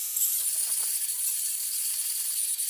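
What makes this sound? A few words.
power tools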